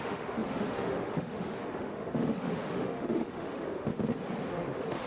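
Aerial fireworks barrage: a dense, unbroken run of shell bursts and crackling stars, with many sharp bangs a second over a continuous crackle.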